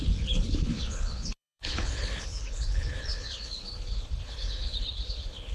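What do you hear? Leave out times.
Songbirds chirping and singing, many short calls over a low rumble.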